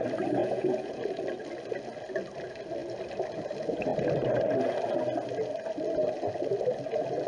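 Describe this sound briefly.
Scuba regulator breathing heard underwater.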